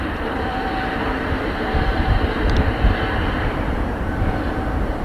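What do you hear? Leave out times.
Shipyard ambience: a steady mechanical rumble with gusts of wind on the microphone.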